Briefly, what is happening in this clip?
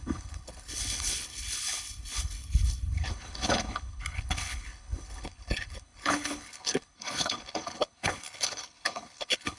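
Dry grass tinder rustling and crackling as it is handled, and dry sticks being laid over it with irregular sharp clacks and knocks of wood on wood.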